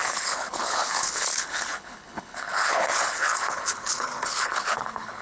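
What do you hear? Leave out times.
Paper pages of a large picture book being handled and turned: a few short rustles and scrapes of paper.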